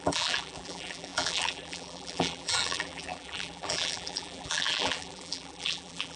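Metal spoon stirring cubed raw tuna through a thick mayonnaise-based sauce in a bowl: wet strokes with the spoon scraping and knocking against the bowl, about one stroke a second.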